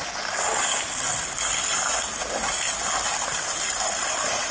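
Garden-pond fountain: a single jet of water falling back and splashing steadily onto the pond surface.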